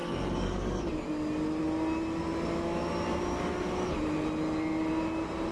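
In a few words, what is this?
race car engine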